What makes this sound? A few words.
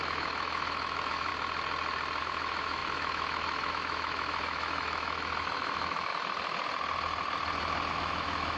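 diesel engine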